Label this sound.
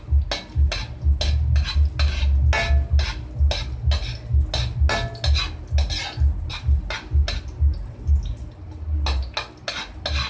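spatula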